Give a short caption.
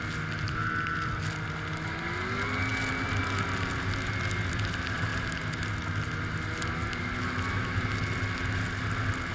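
2006 Arctic Cat Sabercat 700 snowmobile's two-stroke twin engine running steadily at speed.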